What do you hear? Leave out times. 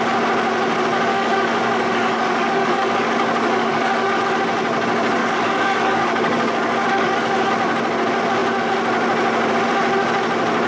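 Giddings & Lewis horizontal boring mill running steadily while an end mill side-cuts the face of a cast-iron shaper casting: a constant machine hum with a steady pitched whine from the spindle drive and cut.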